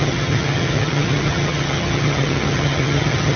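Steady machine drone with a low, constant hum from the food truck's running equipment, unchanged throughout.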